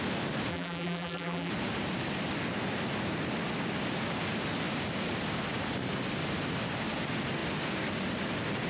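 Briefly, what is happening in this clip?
Steady drone of a light high-wing aircraft's engine and propeller mixed with wind rush, on a low final approach to a dirt strip.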